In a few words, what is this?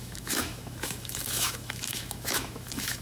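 slime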